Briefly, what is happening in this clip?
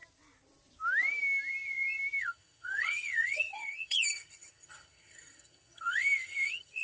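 Common hill myna whistling.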